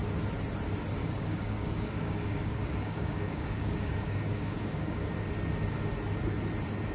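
SunRain 10 kW air-source heat pump outdoor unit running steadily in heating mode just after finishing a defrost cycle: a steady low hum with a broad rush of noise over it.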